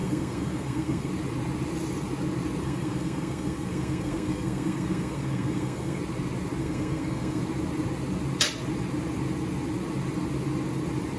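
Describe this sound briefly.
Steady low hum over a pan of chicken boiling on the stove.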